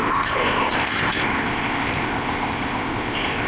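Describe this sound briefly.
Metal kitchen tongs clicking and clinking against a glass jar.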